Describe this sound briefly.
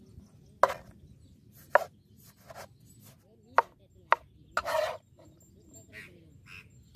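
Cleaver chopping vegetables on a wooden cutting board.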